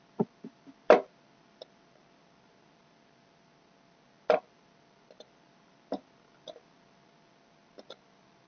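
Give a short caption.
Scattered, irregular clicks of a computer mouse, fairly faint.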